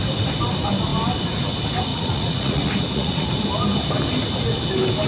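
Crickets and other night insects chirring in a steady, high-pitched chorus, one strand of it pulsing rapidly.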